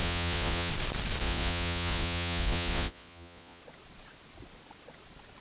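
Steady hiss with scattered clicks and crackles from the 1972 16mm film's optical soundtrack, running under the opening title card. The hiss cuts off abruptly about three seconds in, leaving only faint, sparse crackle.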